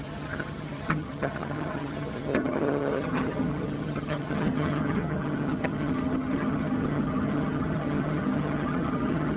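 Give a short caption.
Open touring car's engine running quietly.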